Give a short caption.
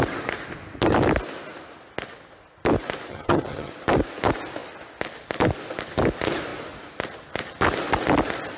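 Argento 'Green Thunder' 49-shot titanium salute firework battery firing.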